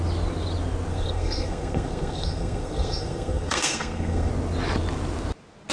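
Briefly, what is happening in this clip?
Remington Express spring-piston air rifle being handled and fired.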